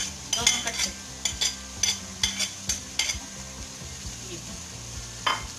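A utensil clinks and scrapes against a plate and a steel cooking pot as fried bitter gourd and sliced onions are tipped in and stirred, over a faint sizzle from the pot. The knocks come thick and irregular for the first few seconds, then thin out, with a few more near the end.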